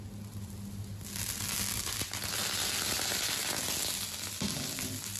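Oil drizzled around cornmeal pancakes sizzling in a hot iron wok; the sizzle starts about a second in, is loudest in the middle and eases off near the end.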